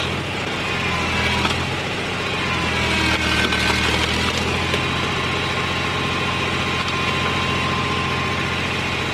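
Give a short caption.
Small petrol engine of a hydraulic log splitter running steadily.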